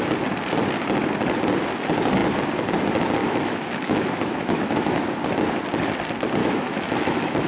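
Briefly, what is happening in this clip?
Fireworks display going off in a dense, continuous barrage: many overlapping bangs and crackles from bursting aerial shells and rockets, with no pause.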